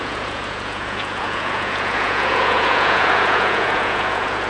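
Car tyres hissing on a wet road as a car passes, the hiss swelling to a peak about three seconds in and then fading.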